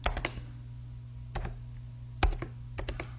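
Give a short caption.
Computer keyboard keys tapped in irregular, quick clicks, singly and in short runs, as a password is typed in, over a steady low hum.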